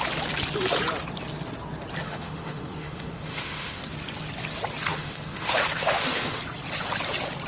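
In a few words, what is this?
water splashing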